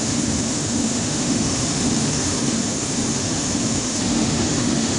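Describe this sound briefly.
Steady machinery noise: an unbroken whir with a strong low hum.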